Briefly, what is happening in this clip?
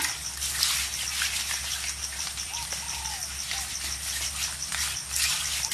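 Bare hands smoothing and patting wet mud plaster on a clay wall and floor.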